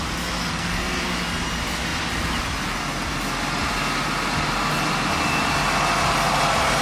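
John Deere 8370RT tracked tractor and Fendt 933 Vario wheeled tractor running together under heavy load, each pulling a loaded 20-ton grain-cart trailer. Their diesel engines grow steadily louder as they come closer.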